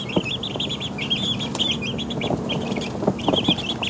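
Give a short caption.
A brood of two-week-old chicks peeping in quick runs of short high peeps as they huddle and settle to sleep.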